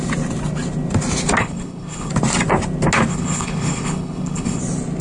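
A paper CD booklet being opened and its pages turned by hand: rustling, with two sharper page flaps about a second and a half and three seconds in, over a low steady hum.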